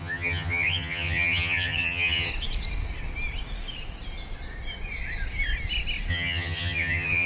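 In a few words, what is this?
bird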